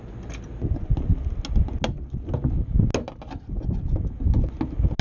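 Hands handling a car window regulator's metal mounting panel and its plastic wiring connector and clips: an irregular string of sharp clicks and knocks over a low rumble.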